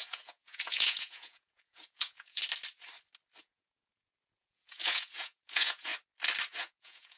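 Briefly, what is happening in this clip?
Slime Japan's Starry Night slime being stretched, folded and squeezed by hand, giving irregular bursts of crackling and squishing.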